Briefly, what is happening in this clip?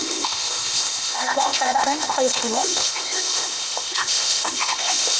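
Sliced onions sizzling as they fry in oil in a metal pot, stirred with a steel spoon that clicks against the pot's side several times.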